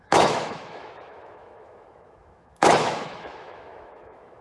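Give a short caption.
Rifle shots under a covered shooting shelter.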